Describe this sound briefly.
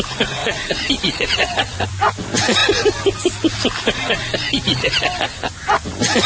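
A puppy and a cat play-fighting.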